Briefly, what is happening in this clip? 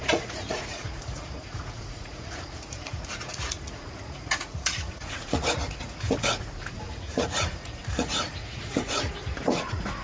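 Cleaver slicing cooked pork on a round wooden chopping block, each cut ending in a knock of the blade on the wood.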